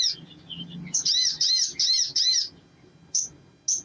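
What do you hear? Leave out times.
Male olive-backed sunbird singing.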